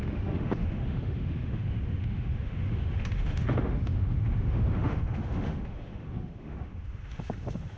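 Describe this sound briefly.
Wind rushing over the microphone of a mountain bike rider going down a dirt trail.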